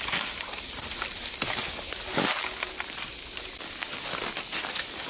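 Footsteps crunching and rustling through dry bamboo leaf litter, in irregular crackling steps.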